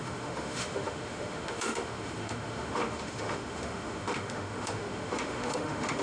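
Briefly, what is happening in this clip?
Scattered light metallic clicks and taps of a wrench and distributor parts being handled, at irregular intervals.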